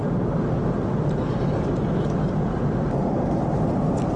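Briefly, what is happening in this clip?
Steady rushing cabin noise of an airliner in flight, from the jet engines and the airflow, with a few faint clicks over it.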